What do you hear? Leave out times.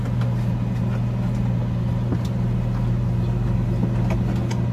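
Steady low hum of an electric fan.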